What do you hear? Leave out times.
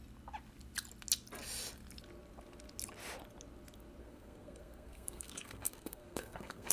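A person chewing and biting food, with many scattered short mouth clicks, over a faint steady low hum.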